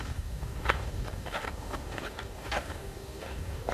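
Stony gravel crunching in short, irregular crackles, about two or three a second, over a steady low rumble.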